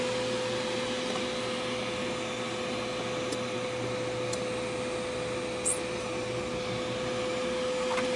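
Vacuum cleaner winding up to speed right at the start, then running steadily with a constant motor hum and rush of air. A few sharp ticks come through partway in.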